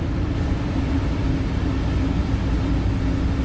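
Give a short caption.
A steady low hum runs throughout.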